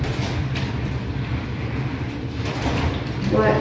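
Kitchen tap running onto a stainless steel sink drainboard while hands rinse and rub the ridged metal, with short irregular scrubbing swishes.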